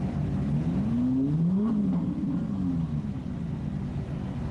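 Supercar engine idling, revved twice in quick succession about a second in, the revs rising and then falling back to idle.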